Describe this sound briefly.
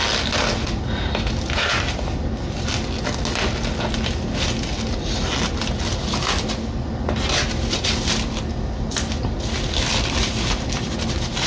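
Plastic film on a tray of sausage being torn open and crinkled: irregular rustling and crackling with a few sharper snaps.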